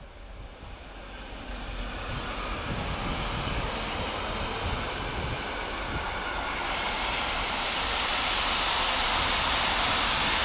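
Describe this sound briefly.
Freight train behind an electric locomotive passing close by.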